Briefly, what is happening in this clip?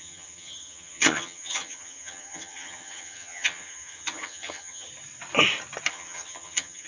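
Scattered small clicks and knocks of hands working a motorcycle throttle cable's return spring and cap loose.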